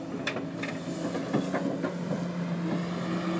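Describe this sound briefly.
Hydraulic excavator working: the diesel engine and hydraulics run with a steady drone whose pitch and strength shift as the load changes, with scattered sharp metallic clanks and knocks.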